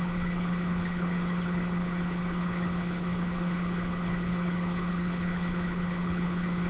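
A hot air rework station blowing on a circuit board, a steady low hum over an even hiss, while the pads are heated to melt the solder under a small surface-mount resistor.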